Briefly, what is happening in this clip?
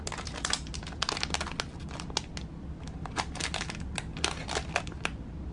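Thin clear plastic bag crinkling in handled bursts as fingers work a small miniature out of it, with short pauses between bursts.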